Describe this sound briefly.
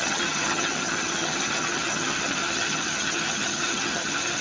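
Bandsaw running steadily while a short log is pushed through its blade and sawn.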